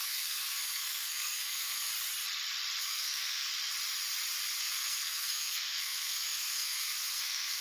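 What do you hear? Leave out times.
Angle grinder with a flap disc grinding the weld bead off a welded corner of a 1.5 mm 304 stainless steel tabletop.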